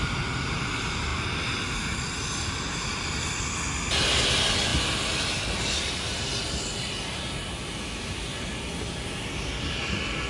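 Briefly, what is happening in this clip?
Jet aircraft noise on an airport apron: a steady rush with a high whine.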